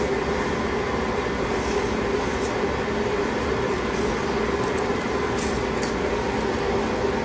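Steady mechanical drone of a commercial pizza oven's burner and ventilation: an even rush with a constant low hum, and a few faint ticks.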